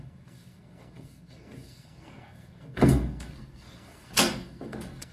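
Two sharp knocks about a second and a half apart, the first with a heavier low thump, as a lightweight secondary window insert's frame is set into a window frame, with fainter handling noises before them.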